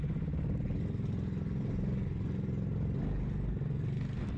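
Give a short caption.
Small fishing boat's engine running steadily and loudly at close range.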